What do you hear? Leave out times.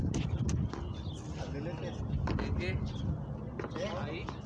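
Frontón rally.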